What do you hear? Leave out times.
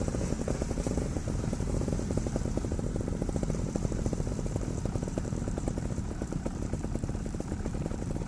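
Trials motorcycle engines running and revving unevenly on a dirt trail, continuous throughout.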